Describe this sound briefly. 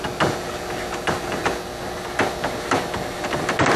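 Dry-erase marker tapping and scratching on a whiteboard as words are written: a few faint, irregular ticks over near silence.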